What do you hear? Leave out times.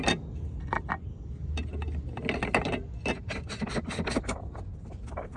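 Hard plastic parts of a pool filter pump's strainer housing (clear lid and basket) being handled: irregular clicks, knocks and short scrapes, with cloth rubbing.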